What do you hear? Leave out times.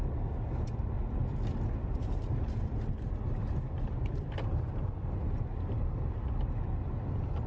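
Steady low rumble of a vehicle's engine and tyres while driving, heard from inside the cab.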